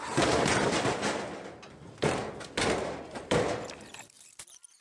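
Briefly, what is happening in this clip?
Metal electric range being slid and walked across a wooden trailer deck: scraping and clunking of the sheet-metal cabinet in two long spells, with sharp knocks between.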